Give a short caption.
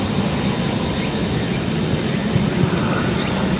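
Steady high-pitched insect chorus over a low background rumble of outdoor noise.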